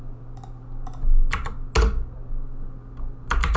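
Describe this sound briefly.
Computer keyboard and mouse in use: a few separate key presses and clicks spread out.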